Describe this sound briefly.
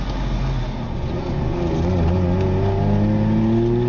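Saab three-cylinder two-stroke engine heard from inside the cabin, accelerating through the gears.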